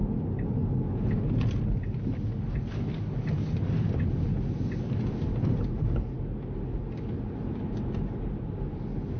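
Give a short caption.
Road noise inside a Tesla's cabin on wet pavement in the rain: a steady low tyre rumble with a hiss of spray and no engine sound.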